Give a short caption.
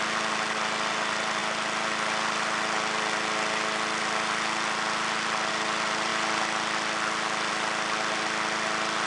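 Gasoline-engine inflator fan running steadily, blowing cold air into a hot air balloon envelope during cold inflation, with an even engine hum under the rush of the fan.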